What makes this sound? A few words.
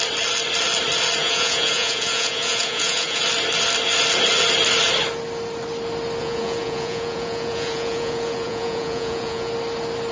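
welder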